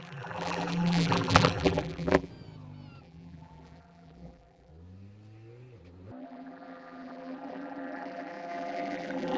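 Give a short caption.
Rally car engines revving hard as several cars pass one after another, each rising in pitch as it comes and dropping away after.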